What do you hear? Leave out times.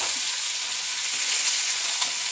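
Sliced flat beans sizzling steadily in mustard oil in a small karahi, stirred with a metal spatula that scrapes and clicks against the pan now and then.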